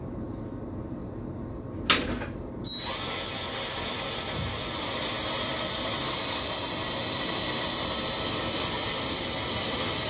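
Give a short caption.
Steady low hum in an electric train's driver's cab, broken by a few sharp clicks.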